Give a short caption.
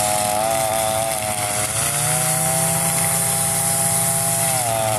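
Shindaiwa 2620 two-stroke string trimmer running at high revs as it cuts through tall grass.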